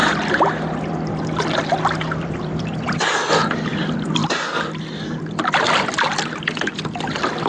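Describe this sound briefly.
Water sloshing and splashing in irregular bursts as a swimmer moves in the water around a capsized, swamped plywood sailboat, over a steady low hum.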